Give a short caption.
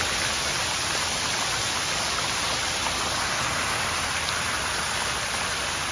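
Large outdoor fountain: water jets splashing down into the pool and water spilling over the stone rim of the basin, a steady, even rush of splashing water.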